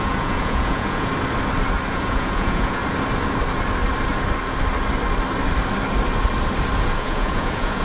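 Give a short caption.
Large farm machine's engine running steadily: a continuous, even engine drone with a faint steady whine over it.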